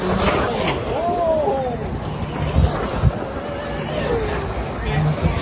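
Electric 1/10-scale 4WD off-road RC buggies racing, their motors whining up and down in pitch as they accelerate and brake. Two short dull knocks land about two and a half seconds in.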